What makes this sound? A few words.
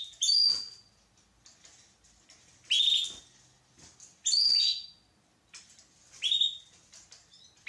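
canary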